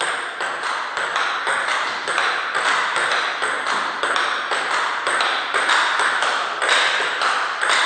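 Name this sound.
table tennis ball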